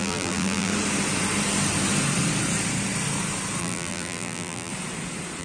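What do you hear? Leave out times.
Road traffic.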